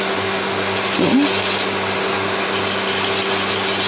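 Winsor & Newton ProMarker alcohol marker nib scrubbing back and forth on paper in short spells, over the steady hum of an electric fan. About a second in, a brief rising hum from a voice.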